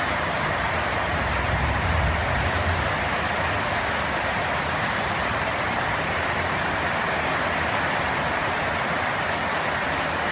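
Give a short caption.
Steady rain falling.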